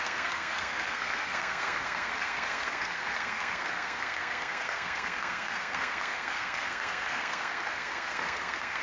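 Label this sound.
applause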